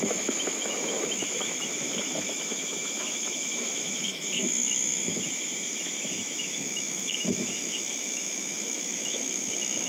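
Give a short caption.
Steady, high-pitched insect-like trilling throughout.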